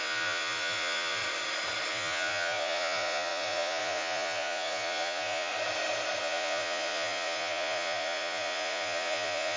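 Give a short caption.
Handheld craft heat gun blowing steadily, a constant whir held over wet acrylic paint to dry it and make it bubble.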